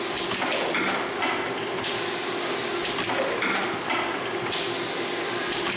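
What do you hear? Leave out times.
Rotary cup-lidding machine running: a steady hum under repeated clacks and knocks as the turntable indexes and the pneumatic heads press lids onto the cups.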